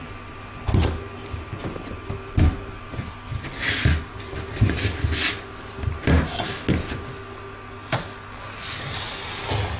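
A plastic embroidery hoop and a roll of stabilizer being handled on a cutting mat: several sharp knocks and clicks, with soft paper-like rustling of the stabilizer sheet in between.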